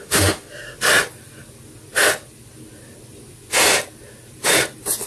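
A person blowing short puffs of breath across a foam display board to clear off dust and bits of paper: about six quick puffs at uneven intervals, the last one weaker.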